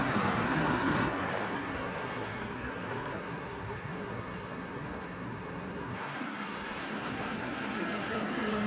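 Road traffic on a city street: a steady rush of passing cars and engines that fades a little mid-way and builds again, with a low engine hum coming up near the end.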